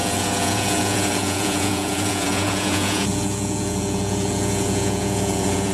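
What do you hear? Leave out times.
John Deere tractor's diesel engine running steadily at working speed while mowing grass with a front-mounted mower. The engine drone shifts in pitch abruptly several times.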